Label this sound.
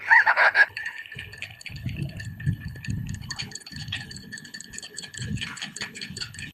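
spoon and glass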